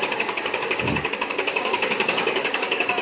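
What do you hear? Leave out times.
Mini chaff cutter running steadily, its blades chopping green fodder as it is fed in: a fast, even, continuous clatter.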